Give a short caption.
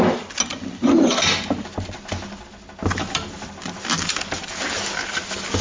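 Handling noise of a cordless drill with a steel step bit being moved about and clamped in a cast-iron bench vise: scattered metal clicks, knocks and clanks.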